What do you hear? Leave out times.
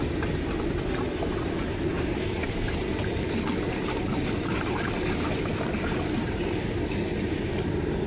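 Steady low roar of the burner under a large aluminium pot of boiling mixed dal, with a few light clicks.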